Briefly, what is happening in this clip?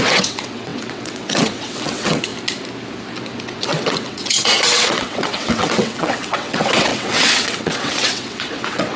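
Cardboard box being opened and a coffee maker unpacked by hand: cardboard flaps and a molded pulp packing insert scraping and rustling.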